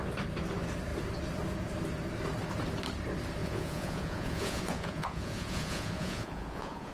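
Steady low rumble of restaurant background noise, with several sharp clinks and knocks of dishes and a metal bowl on a tray as it is set down.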